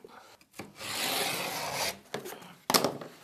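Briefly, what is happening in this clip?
Handheld scoring tool dragged hard along a metal straight edge across a 12 mm cement board, two long scraping strokes cutting the score line.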